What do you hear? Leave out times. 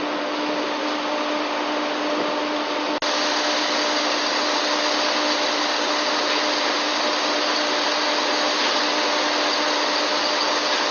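Chiltern Railways Class 168 diesel multiple unit running on the station approach tracks: a steady diesel drone with a held hum, growing louder as the train comes close.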